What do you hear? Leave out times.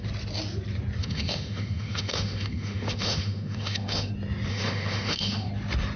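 A spoon stirring stiff chocolate chunk cookie dough in a plastic mixing bowl: irregular crunchy scrapes and clicks as the spoon works the dough and knocks the bowl.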